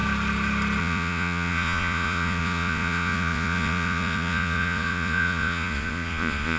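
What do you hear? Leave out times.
ATV engine running steadily as the quad rides a rough dirt trail.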